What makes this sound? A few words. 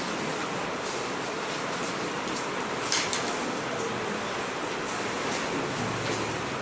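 room noise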